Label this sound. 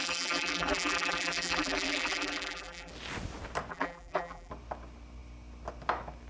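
metal lathe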